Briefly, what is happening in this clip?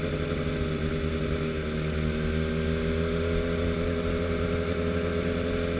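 Motorcycle engine running at low, fairly steady speed.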